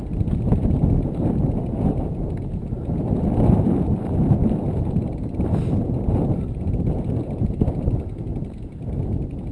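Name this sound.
wind noise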